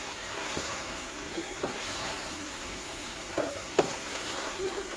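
Rice and chicken being gently stirred with a spatula in a hot kadai: a steady sizzle, with a few light knocks of the spatula against the pan.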